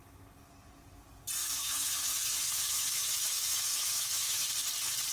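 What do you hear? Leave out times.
Wooden spoon tapping a steel frying pan.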